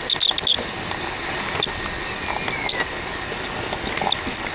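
3D-printed plastic claw parts clicking and knocking together as they are fitted by hand. There is a quick run of sharp clicks in the first second, then a few single clicks.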